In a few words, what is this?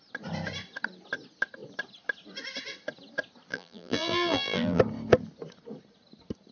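animal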